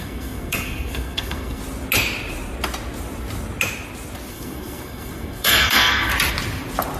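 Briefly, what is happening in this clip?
Metal hand tools clinking against a partly stripped Yamaha Tricity 300 engine during disassembly.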